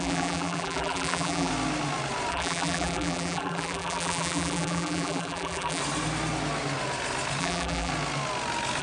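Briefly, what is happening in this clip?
Cummins C180 turbo diesel engine running at idle.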